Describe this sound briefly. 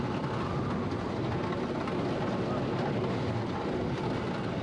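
Joris en de Draak wooden racing roller coaster train running along its track: a loud, steady rattle and rumble of the wheels and cars heard from on board.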